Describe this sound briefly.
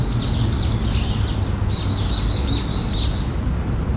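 Birds chirping and twittering in several bursts of quick, high calls, over a steady low background rumble.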